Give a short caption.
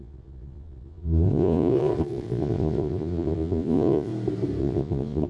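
Twin-turbocharged 5.0 V8 of a 2011 Mustang GT, exhaust cutouts open, revved in four sets of quick throttle blips and dropping back to a lumpy idle between them. After each set a high whistle falls away as the turbos spool down.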